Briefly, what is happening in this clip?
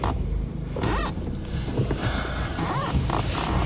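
Rustling and handling noise: a nylon jacket sleeve brushing and a hand knocking against the phone, a few short scrapes and clicks over a low steady hum.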